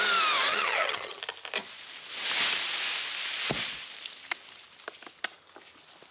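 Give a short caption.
Chainsaw cutting walnut limbs in several runs, its engine pitch dropping and climbing again as the chain bites into the wood and frees.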